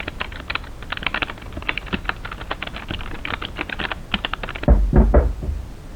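Typing on a laptop keyboard, a quick run of light key clicks for about five seconds. The typing then stops, and three dull knocks follow in quick succession.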